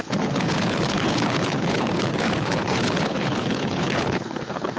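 Motorboat under way, its engine and hull through the water heard under a loud, steady rush of wind on the microphone.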